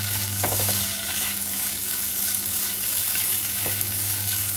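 Onion petals sizzling as they fry in melted butter and a little oil in a pan, stirred with a spatula, with a couple of short scrapes.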